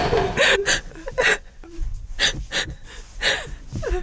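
A person's sharp, gasping breaths, one after another about once a second, in distress.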